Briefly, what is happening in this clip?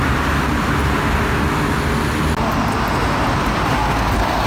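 Steady road traffic noise from a busy multi-lane city road: engines and tyres of passing cars and buses.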